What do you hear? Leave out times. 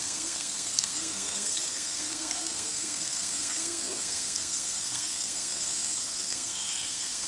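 Pakoras deep-frying in hot oil in a karai: a steady sizzle with scattered small pops and crackles.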